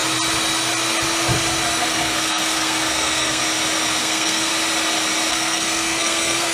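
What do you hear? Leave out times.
Vevor R2103 1100 W portable metal-cutting bandsaw running with a steady whine as its blade cuts slowly through a 50 mm round bar of hard turning steel, fed only by the saw's own weight. The motor is not labouring.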